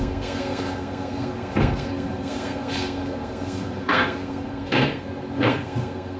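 Four sharp knocks during a wooden staff form, the second and third the loudest, over a steady low hum.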